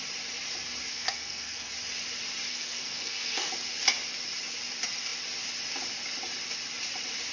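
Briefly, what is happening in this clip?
Korean-style marinated beef slices and spring onions sizzling steadily in a hot frying pan, with a few sharp clicks of the cooking utensils against the pan as the meat is turned.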